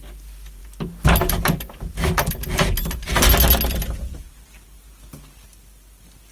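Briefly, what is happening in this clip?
Keys jangling and clicking in a door lock.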